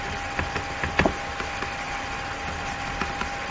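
Low, even background hiss with a thin steady tone running through it, broken by a short faint click about half a second in and a fainter one near the end.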